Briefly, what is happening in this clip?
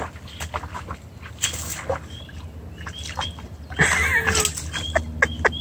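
Dogs wading through shallow marsh water, sloshing and splashing in irregular bursts with quieter stretches between.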